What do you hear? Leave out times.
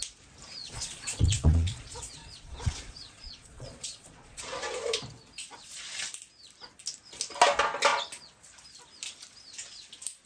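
Chickens clucking, with many short high-pitched calls scattered throughout. Now and then there is a knock or clatter as pots and basins are handled.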